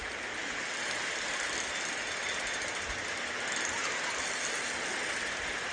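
Fishing reel ticking steadily as a hooked steelhead is played on a bent rod, over a steady rush of river water and light wind buffeting on the microphone.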